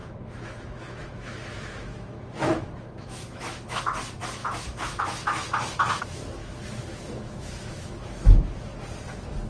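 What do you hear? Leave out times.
Paper towel wiping and scrubbing a fiberglass bathtub surface with spray cleaner.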